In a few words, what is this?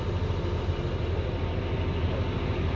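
vehicle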